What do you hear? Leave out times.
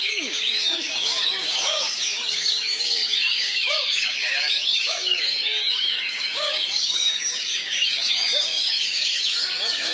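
Many caged oriental magpie-robins (kacer) singing at once in a competition duel: a dense, continuous chorus of fast, high whistles, trills and chatter with no pauses.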